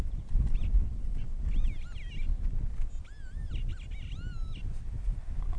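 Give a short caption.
Wind rumbling steadily on the microphone in open country, with a few faint, short, high-pitched arching calls in the background.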